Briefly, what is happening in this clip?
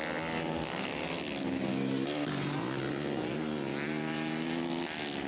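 Motocross dirt bike engines revving hard as several bikes race along a dirt track. The engine pitch climbs and drops again and again as the riders accelerate and shift gears.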